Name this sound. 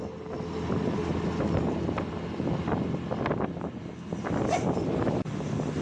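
air brake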